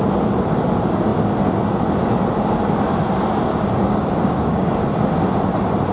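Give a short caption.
E5 series Shinkansen running at speed, heard from inside the passenger cabin: a steady, loud running noise with a low drone.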